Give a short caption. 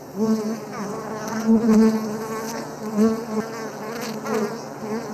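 A swarm of wild honeybees buzzing in alarm as a flaming torch scorches them and their hive is raided. The buzz swells and fades again and again as bees fly close past.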